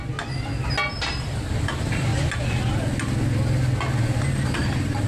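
Chicken frying on a large iron tawa griddle, with metal spatulas striking and scraping the pan: several ringing clangs, the loudest at the start and about a second in, then lighter clicks, over a steady low hum.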